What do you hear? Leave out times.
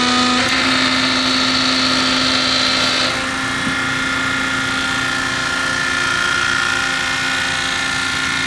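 Kitagawa S1552 hydraulic actuator cylinder running on a test rig with its hydraulic supply.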